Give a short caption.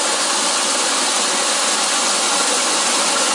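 Mountain stream water rushing steadily over rocks in a small cascade, heard close up as an even, loud hiss.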